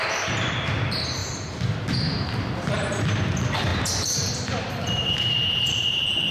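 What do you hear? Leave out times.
A basketball bouncing on a hardwood gym floor, with sneakers squeaking and players shouting in the echoing hall.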